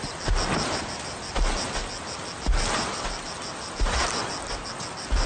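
Crickets chirping in a steady, rapid, even rhythm, with several soft thuds and snaps scattered through it, as of an elephant's feet and dry brush as it walks through scrub.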